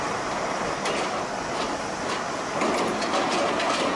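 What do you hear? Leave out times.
Heavy diesel trucks passing at close range: a concrete mixer truck goes by, and a Hino tractor unit hauls an empty container chassis trailer.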